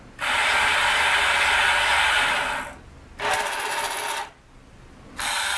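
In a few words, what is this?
toy excavator motor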